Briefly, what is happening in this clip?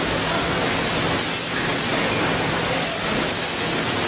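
Factory-floor machinery running: belt conveyors and a vertical form-fill-seal packing machine give a steady hiss over a low hum.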